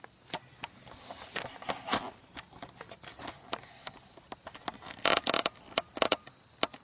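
Camera handling noise: hands and clothing rubbing and scraping on the camera, with a run of sharp clicks and scrapes, densest about five to six seconds in.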